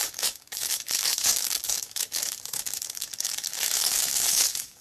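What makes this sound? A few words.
plastic wrapping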